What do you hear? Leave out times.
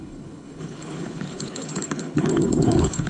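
Spinning reel clicking in quick irregular ticks as it is worked against a hooked carp.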